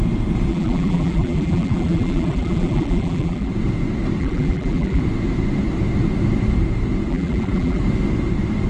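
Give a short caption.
Cabin noise of a Boeing 777-300ER taxiing, its GE90-115B engines at idle: a steady, dense low rumble with a thin, steady high tone above it.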